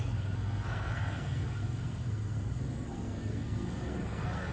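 Steady low rumble of background noise, with a soft swell about a second in and another near the end.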